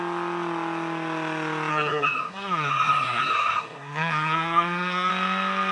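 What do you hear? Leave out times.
Vehicle engine running at a steady pitch while driving.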